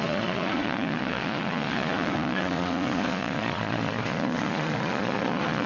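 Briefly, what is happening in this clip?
Several hobby-class race trucks' engines running at race speed on an oval, the pitch rising and falling as the trucks go round.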